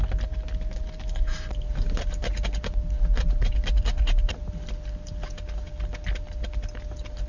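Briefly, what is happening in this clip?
Eating sounds: irregular clicks and smacks of chewing and utensils, over a faint steady hum.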